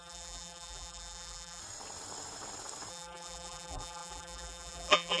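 Tomato seafood sauce simmering faintly in a frying pan, then a glass pan lid with a metal rim set down on the pan: a few quick clinks about five seconds in and one louder knock about a second later as it settles.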